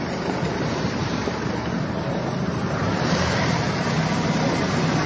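Steady wind noise buffeting the microphone, a little louder from about three seconds in.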